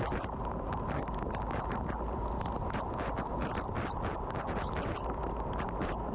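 A car driving in the rain: steady low road and tyre noise, with rapid irregular ticks of raindrops hitting the car.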